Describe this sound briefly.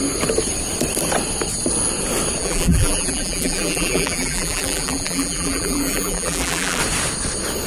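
Junglefowl crowing.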